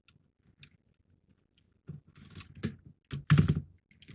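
Small model parts, LED wiring and a circuit board being handled: faint scattered clicks at first, then from about two seconds in louder clicking, knocking and rustling close to the microphone.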